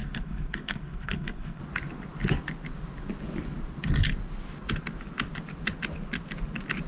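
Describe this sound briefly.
Seat belt latch plate clicking into the driver's buckle of a 2004 Honda Civic and being released, over and over.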